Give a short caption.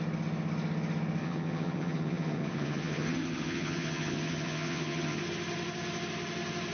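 Wheel Horse C-195 garden tractor engine running with its 42-inch single-stage snow thrower being engaged.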